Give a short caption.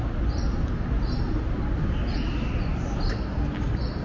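Outdoor city ambience with a steady low rumble, and a small bird chirping repeatedly.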